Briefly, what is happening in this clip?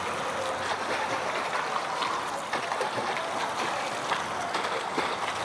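Pool water splashing steadily as a swimmer kicks and pulls one arm through the water while holding a foam kickboard out in front.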